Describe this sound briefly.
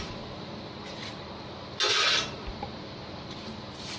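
Metal spatula scraping baked puff pastries off a metal oven tray and setting them down on a plate.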